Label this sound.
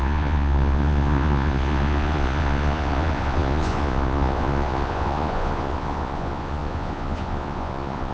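wind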